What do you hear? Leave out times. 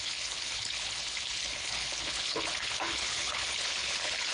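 Beef and tomatoes frying on a black iron tawa, a steady sizzle.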